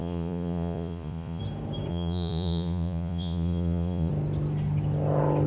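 Propeller aircraft droning overhead, a steady low hum that slowly grows louder. A bird chirps in a quick series of short high notes from about one and a half to four and a half seconds in.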